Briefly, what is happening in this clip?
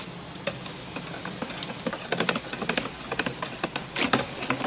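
Food-preparation sounds: scattered knocks and clinks of utensils and containers over a steady low hum.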